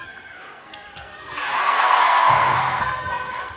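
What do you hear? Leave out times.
Indoor netball match sound: shoes squeaking and feet and ball thudding on a wooden sprung court, with players' calls echoing in the hall.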